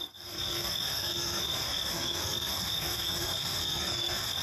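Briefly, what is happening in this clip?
Insect chorus.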